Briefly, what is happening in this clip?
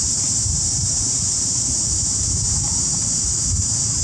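A steady, high-pitched chorus of insects, with a low rumble underneath.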